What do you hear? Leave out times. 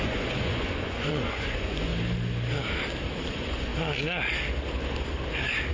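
Wind buffeting a chest-mounted action-camera microphone on a running jogger.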